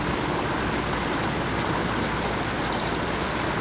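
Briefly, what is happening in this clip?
Steady rushing of a swift-flowing creek, an even noise without distinct events.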